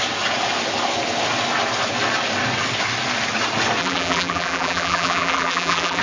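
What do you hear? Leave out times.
Molten lead pouring in a steady stream from a crucible into a steel boat keel cavity.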